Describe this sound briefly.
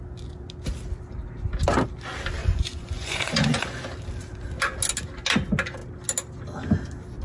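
Metal tool clicks and scrapes as the oil drain plug is unscrewed by hand from the oil pan with a socket.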